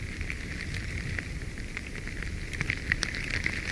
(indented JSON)
{
  "title": "lake Alausas, Lithuania, small pieces of ice",
  "date": "2021-04-09 16:25:00",
  "description": "hydrophone just under the moving small pieces of ice on a lake",
  "latitude": "55.63",
  "longitude": "25.71",
  "altitude": "140",
  "timezone": "Europe/Vilnius"
}